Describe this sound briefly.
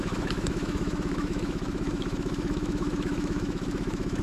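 Small Tohatsu outboard motor running steadily at low trolling speed, with an even rapid firing rhythm that doesn't change.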